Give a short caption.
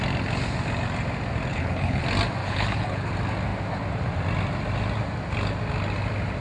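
Unimog trial truck's diesel engine working hard through rough off-road sections, rising and falling in revs, with repeated knocks and clunks from the truck over the ruts. In the latter part the engine holds a steady note.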